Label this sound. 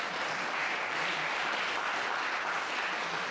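applause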